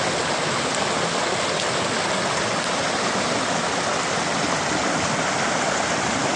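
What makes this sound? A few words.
creek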